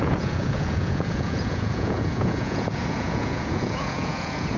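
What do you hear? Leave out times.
Wind buffeting a phone's microphone over the steady running of motorcycle engines while riding along a road among other motorcycles.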